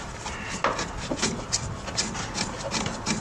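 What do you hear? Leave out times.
A screwdriver and hands working at the plastic air filter housing: faint clicks and rubbing.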